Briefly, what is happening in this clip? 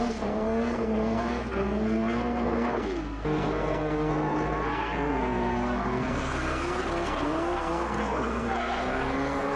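Drifting BMW cars, their engines revving up and down and holding high revs while the rear tyres spin and squeal in long slides. Sound from a succession of cars and passes.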